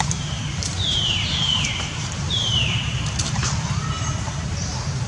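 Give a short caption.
Outdoor ambience: a steady low hum.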